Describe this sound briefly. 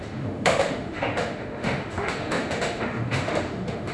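Irregular clacks and taps of wooden chess pieces being put down and chess clocks being pressed in fast blitz games at nearby boards, over a steady background din of the room.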